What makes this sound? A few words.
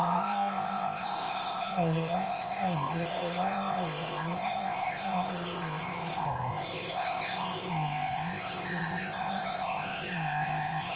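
chainsaw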